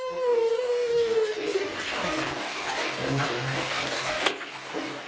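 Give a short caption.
Coca-Cola being poured from bottles into a bathtub: liquid splashing steadily into the tub.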